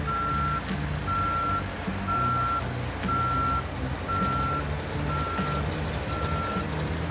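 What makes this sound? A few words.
reversing alarm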